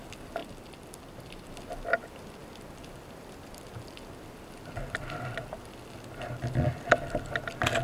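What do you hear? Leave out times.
Underwater ambience with a steady faint crackle.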